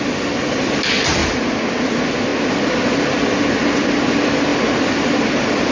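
New York City subway car doors sliding shut with one thump about a second in, then the car's steady hum.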